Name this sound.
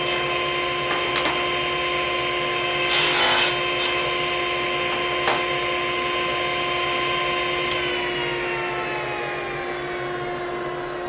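table saw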